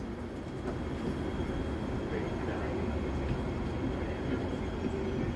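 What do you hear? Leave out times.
Steady rumble of a Hong Kong double-decker tram running, heard from its upper deck.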